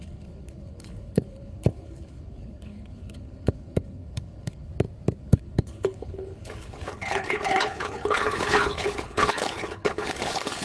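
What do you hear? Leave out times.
Aluminium drink cans and wire being handled on hard dirt.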